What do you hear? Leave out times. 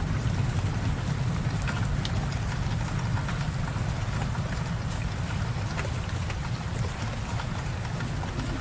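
Steady heavy rain hissing.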